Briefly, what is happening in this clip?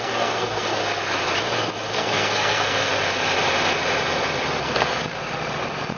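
Motorcycle engine running while riding, with wind rush. The engine's pitch falls slowly as the bike eases off.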